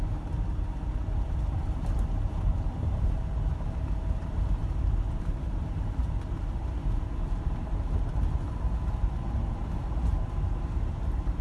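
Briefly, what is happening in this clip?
Steady low engine and road rumble heard from inside a truck cab driving a rough, patched road.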